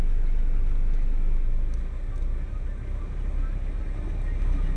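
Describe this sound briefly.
Vehicle engine running with a steady low rumble, heard from inside the cabin.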